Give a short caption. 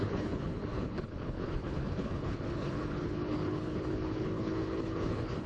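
Motorcycle engine running steadily at road speed under a rush of wind noise, its note holding with small rises and dips.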